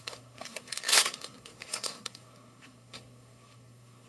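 Foil booster-pack wrapper crinkling and being torn open by hand, with the loudest rip about a second in, then a few light crackles and clicks that thin out.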